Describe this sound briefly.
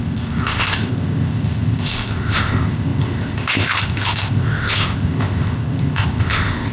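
Dry papery onion skin being peeled off by hand, crackling and tearing in short irregular bursts, with an occasional light knock of the onion against a plastic cutting board.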